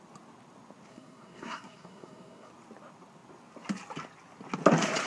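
A dog scrambling in a flexible plastic tub of water, with a short knock and then, near the end, a loud splash and slosh of water as the tub tips over.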